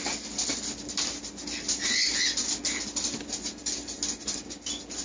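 Scattered light clicks and rustles, with a faint steady hum underneath.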